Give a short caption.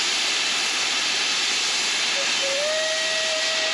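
Steam locomotive hissing loudly and steadily as it vents steam while pulling away.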